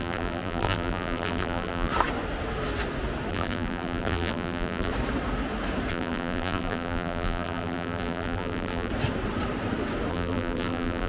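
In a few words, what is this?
footsteps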